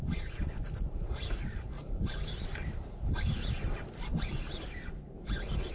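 Spinning reel being cranked as a hooked fish is reeled in, its gears creaking and clicking, with irregular low thumps throughout.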